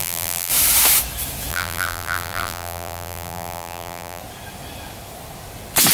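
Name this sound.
shotgun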